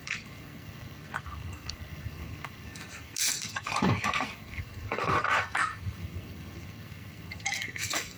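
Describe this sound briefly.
Intermittent metallic clinks and clanks of a tool and bolt being worked at a bicycle's front mudguard mount while a headlight is fitted. They come in small clusters with quiet pauses between.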